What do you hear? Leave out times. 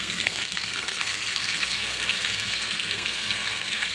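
Masala-coated sardines sizzling in hot oil in a dosa pan as more fish are laid in: a steady frying hiss.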